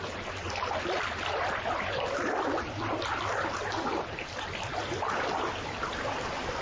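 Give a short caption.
Shallow river running over rocks: steady rushing water with frequent splashes and gurgles.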